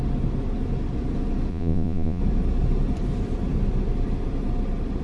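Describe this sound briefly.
Car driving over a rough dirt track, heard from inside the cabin: a steady low rumble of engine and tyres.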